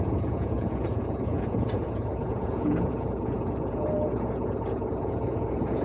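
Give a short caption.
Engine and road noise of a dual mode vehicle (a bus converted to run on both rails and roads), heard from inside the cabin as it drives slowly in bus mode.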